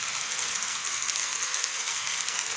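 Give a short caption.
Model trains, a 485 series and a 681 series, running on model railway track.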